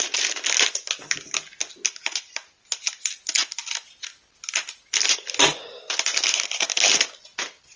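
Irregular crinkling and rustling of a trading-card booster pack's plastic wrapper being handled and opened; it stops about seven and a half seconds in.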